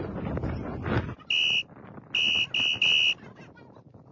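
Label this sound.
beep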